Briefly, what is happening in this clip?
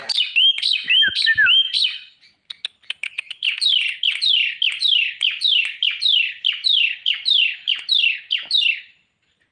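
Asian pied starling (jalak suren) singing loudly: fast runs of sweeping, chattering whistles, repeated in bursts with short pauses between them.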